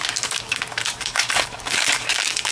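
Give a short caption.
A green plastic ration wrapper being crinkled and torn open by hand.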